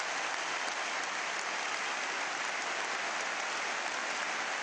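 Large arena crowd applauding, a dense, even clapping that holds steady throughout.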